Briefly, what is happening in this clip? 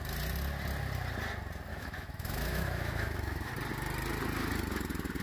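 A lawn-tractor go-kart's 212cc single-cylinder engine running as the kart drives closer over a rough trail, getting steadily louder.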